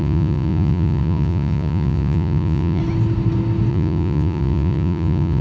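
Airbus A320 cabin noise with the jet engines at idle on the ground: a steady hum with a few constant tones over an even rush of air.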